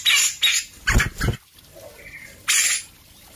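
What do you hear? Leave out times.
Grey-cheeked bulbul (cucak jenggot) singing, with bursts of loud, sharp notes in quick series and a few short warbled notes between.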